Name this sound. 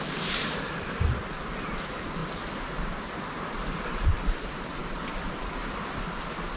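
outdoor ambience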